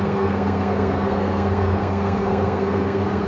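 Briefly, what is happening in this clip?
Steady electric hum and fan noise of an induction cooker heating a pot of soup stock toward the boil.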